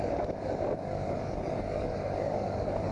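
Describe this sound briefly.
Yamaha Factor 150's single-cylinder four-stroke engine running steadily at cruising speed, heard from the rider's position, with road and wind noise.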